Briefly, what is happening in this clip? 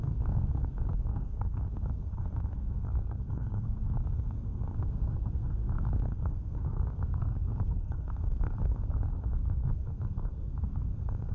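Car driving on a snow-covered road, heard from inside the cabin: a steady low rumble of engine and tyres with a dense, irregular crackle.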